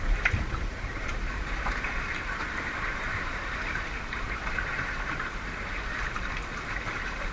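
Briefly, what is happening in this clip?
Sea water splashing and gurgling around a kayak under paddle.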